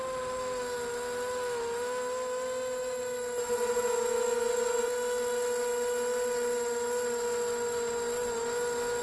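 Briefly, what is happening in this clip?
Motors and propellers of a 250-size racing quadcopter whining steadily, heard up close from the onboard action camera.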